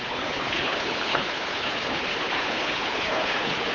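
Steady, even rushing background noise inside the huge rainforest greenhouse dome, with a faint distant voice about one and a half seconds in.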